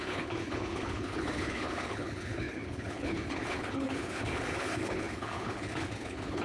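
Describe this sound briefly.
Rake of engineer's open box wagons rolling past at steady speed: continuous wheel-on-rail rumble and clatter of the wagons, with short squealing tones from the wheels now and then.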